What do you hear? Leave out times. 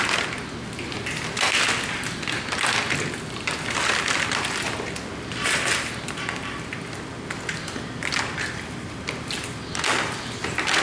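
Hammer striking a steel chisel to chip away a plaster waste mold: irregular sharp knocks in runs with short pauses between them.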